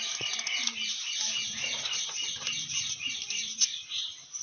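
Small birds chirping rapidly and continuously in the background. Near the end comes one sharp snip of scissors cutting through folded paper, the loudest sound.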